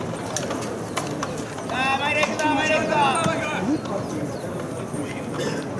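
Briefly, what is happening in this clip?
Distant shouted voices carrying across a baseball field, in two bursts.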